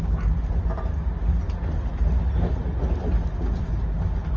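Steady low rumble of a moving train heard from inside a first-class AC coach of the Mumbai Rajdhani Express, with a few faint knocks from the running gear and coach.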